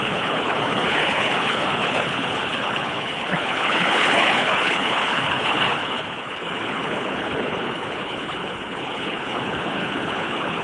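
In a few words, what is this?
sea waves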